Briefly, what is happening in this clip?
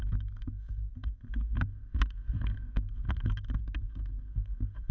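Wind rumbling on the helmet-camera microphone as a rider slides through deep powder snow, with the hiss of snow spraying and many sharp knocks of snow hitting the camera.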